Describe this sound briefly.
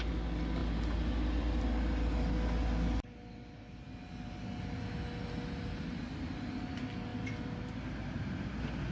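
Caterpillar tracked excavator's diesel engine running as it works on demolition.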